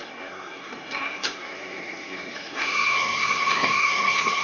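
Car assembly line noise: light clatter and clicks, then about three seconds in a loud steady hiss with a high whine starts.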